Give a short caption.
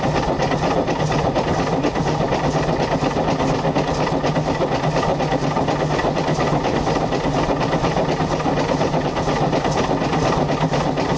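1904 SECR H class steam tank locomotive No. 263 running steadily along the line.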